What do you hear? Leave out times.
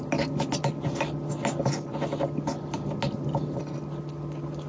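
Eating at the table: irregular small clicks of utensils against dishes, in spells, with some chewing, over a steady low hum.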